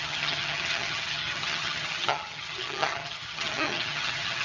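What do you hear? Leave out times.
Sliced potatoes frying in a large frying pan, a steady sizzle, while a spatula stirs them, scraping and knocking against the pan.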